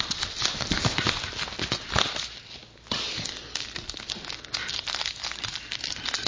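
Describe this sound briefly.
Crinkling and rustling of a padded mailer envelope, a paper wrapping and a plastic card top loader being handled and unwrapped.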